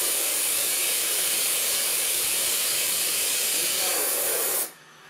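Compressed-air blow gun blasting into the intake of a small homemade jet engine to spin it up, a loud steady hiss that cuts off suddenly about five seconds in.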